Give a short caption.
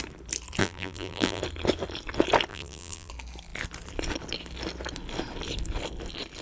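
Close-up eating sounds of chewy spicy Korean noodles: wet slurps and irregular smacking, crunchy chewing clicks right at the microphone.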